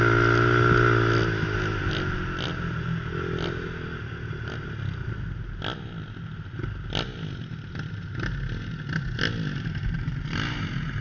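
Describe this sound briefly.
Small single-cylinder engine of a vintage three-wheeler ATV racing hard on a dirt oval, its revs rising and dipping again and again through the laps.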